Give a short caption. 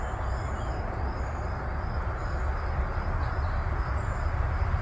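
Outdoor ambience: insects chirping in short, evenly repeating high notes over a low, steady rumble and hiss.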